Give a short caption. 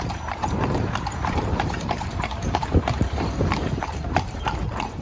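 A carriage horse's hooves clip-clopping on a tarmac road in a steady, even rhythm as it pulls the car along.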